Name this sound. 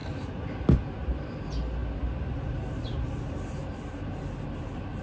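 shotgun handling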